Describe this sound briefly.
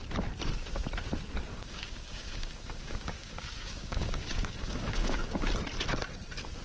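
Mountain bike rattling and knocking over rocky singletrack, tyres crunching on rock, with wind buffeting the microphone.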